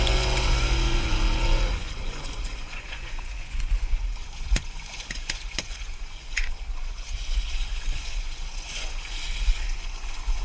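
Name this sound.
outboard motor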